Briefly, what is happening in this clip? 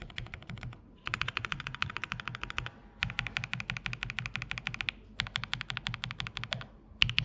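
Spark 67 65% mechanical keyboard with Marshmallow switches and Cherry-profile keycaps being typed on for a sound test.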